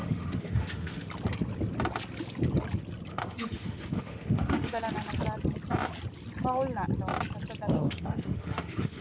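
Engine of a wooden outrigger boat running with a steady low hum, with voices talking over it and a few knocks.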